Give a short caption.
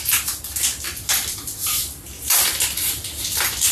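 Packaging wrapper rustling and crinkling in the hands as it is pulled off a DJI Pocket 2 camera. The sound is a run of irregular crackles.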